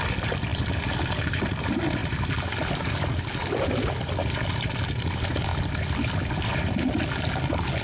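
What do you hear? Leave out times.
Shallow pond water trickling and pouring through a narrow gap cut in a mud bank into a woven bamboo basket, the outflow that carries small barb fish into the basket trap.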